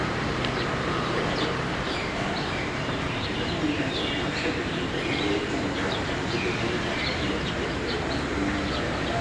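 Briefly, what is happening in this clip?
Steady outdoor background noise with frequent short bird chirps scattered through it and a faint low hum underneath.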